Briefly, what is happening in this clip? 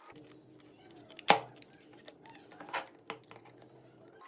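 Plastic clips and casing of a Samsung Galaxy phone clicking and snapping as the back is pried apart with a metal pry tool. Scattered sharp clicks and taps.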